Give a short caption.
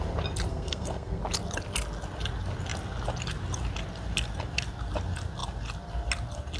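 Close-miked chewing and lip smacks of a person eating goat-meat biryani rice by hand, with scattered sharp clicks over a steady low hum.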